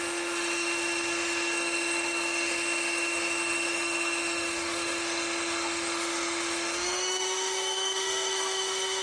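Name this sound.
hand mixer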